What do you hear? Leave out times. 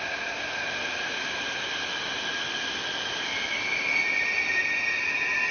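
CAF/Mitsubishi Série 500 metro trains moving through an underground station.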